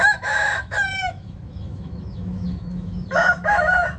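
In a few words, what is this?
rooster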